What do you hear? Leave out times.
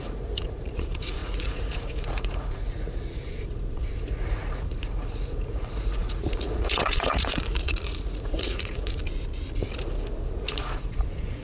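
Aerosol spray paint cans hissing in short spurts against a train's metal side.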